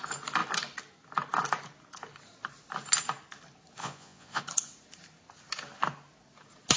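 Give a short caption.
Locking fuel cap on a Triumph Thruxton R tank being installed with its key: a run of small irregular clicks and rattles as the key turns in the lock and the cap seats.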